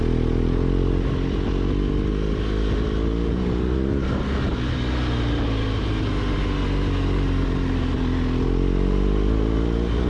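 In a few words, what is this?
motorcycle engine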